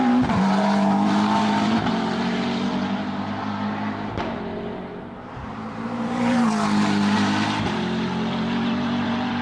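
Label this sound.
race car engine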